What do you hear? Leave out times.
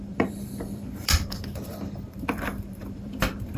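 Handling of a plastic USB hub and card reader.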